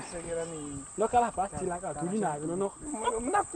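Speech: a man talking in Oshiwambo, with short pauses, over a steady high-pitched hiss.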